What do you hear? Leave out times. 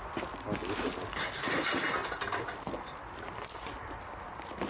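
Footsteps crunching and scuffing over debris on the floor, with irregular clicks and small clinks.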